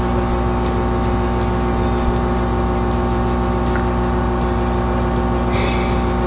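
A metal spoon stirring marinated prawns in a glass bowl: faint scrapes and light clicks against the glass, over a steady hum.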